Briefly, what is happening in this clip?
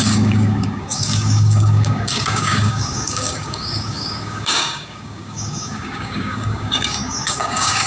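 Steel spoon mixing a thick, oily chilli-coated bitter-gourd pickle in a metal pot: wet squelching with irregular clinks and scrapes of the spoon against the pot, the sharpest a few times through.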